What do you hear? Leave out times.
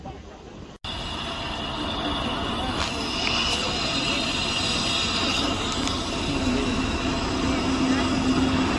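A train running on the track at a heritage railway station.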